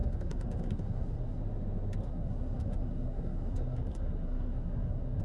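A vehicle engine idling with a steady low hum, with scattered faint ticks over it. Near the end it cuts abruptly to louder wind buffeting the microphone.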